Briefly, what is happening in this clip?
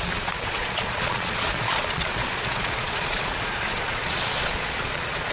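Steady low wind rumble on the microphone.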